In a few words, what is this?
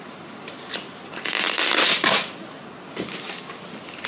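plastic wrap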